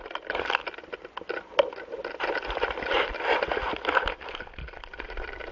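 Irregular rustling and scraping with scattered sharp clicks, picked up by a GoPro camera on a spacewalking astronaut's suit as he moves.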